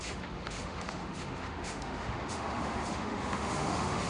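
City street traffic noise, a steady rumble of passing cars that swells slightly near the end.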